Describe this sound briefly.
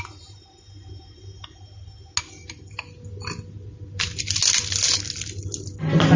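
Chopsticks and a spoon clicking lightly against ceramic bowls a few times.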